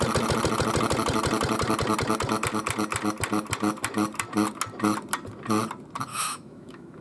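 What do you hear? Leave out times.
Kubota AN single-cylinder kerosene stationary engine being shut down: its steady running beat slows.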